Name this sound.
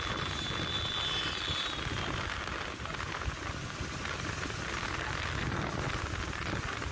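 vehicle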